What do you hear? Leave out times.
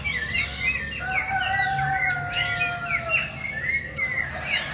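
Many wild birds chirping and calling at once, a dense mix of short whistled notes with a few longer held calls, over a low steady rumble.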